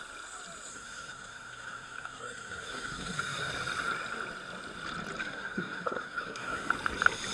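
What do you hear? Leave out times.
Underwater sound of a scuba dive.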